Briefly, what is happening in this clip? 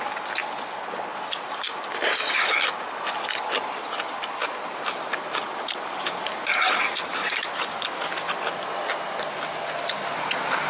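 Close-up eating sounds of a person having rice soup: wet chewing and lip-smacking clicks, with repeated short slurps of broth and a wooden spoon scooping in the pan.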